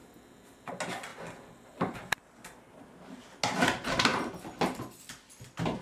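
A long cardboard tube knocking, rolling and scraping on a tile floor as a large dog noses and pushes it, in several bursts of hollow knocks, loudest about three and a half seconds in.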